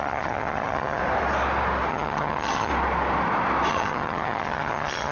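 Steady wind noise rushing over a head-mounted action camera's microphone, with a short hiss roughly every second.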